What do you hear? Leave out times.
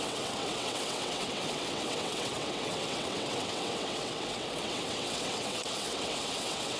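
Ground fountain firework spraying sparks with a steady hiss, broken by a couple of single pops.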